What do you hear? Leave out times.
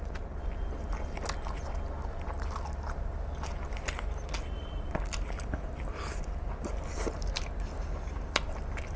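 Close-miked chewing of mutton curry and rice: wet smacking and many sharp mouth clicks as a man eats by hand. A steady low hum runs underneath.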